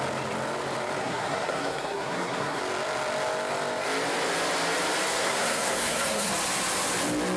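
Two drag-racing funny cars running at the starting line, then launching at full throttle about four seconds in with a loud engine blast. The blast lasts about three seconds and drops away as the cars run off down the track.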